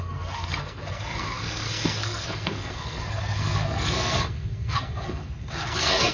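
Electric RC rock crawler driving over wet creek stones: the motor and gears run with a steady whir while the tyres rub and scrape on the rocks.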